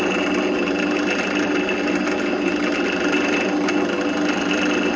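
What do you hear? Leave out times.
Full Boar benchtop drill press running steadily at about 616 RPM, its motor whining evenly while a 2.5 mm bit drills out the 1 mm oil restrictor in a turbo oil-feed fitting.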